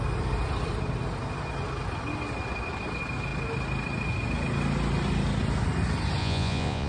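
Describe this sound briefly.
Street traffic: motor vehicle engines running.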